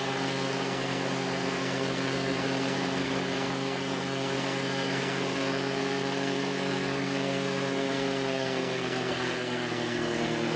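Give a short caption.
Quicksilver ultralight's engine and propeller running steadily in flight, holding one pitch.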